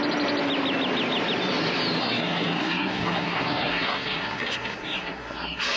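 A car's engine slowing as the car pulls up a driveway, its low drone falling in pitch and fading out about three and a half seconds in, over a steady rush of noise. Birds chirp repeatedly with short, quick calls throughout.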